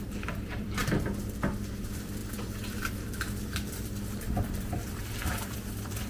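Scattered light clicks and taps from handling things by hand, over a steady low hum.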